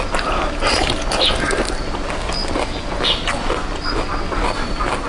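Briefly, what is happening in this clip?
Close-miked chewing and mouth sounds of a person eating a whole green chili pepper, a run of short, irregular smacks and clicks.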